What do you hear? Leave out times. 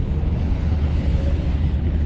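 Steady low engine rumble of vehicles and ferries at a port.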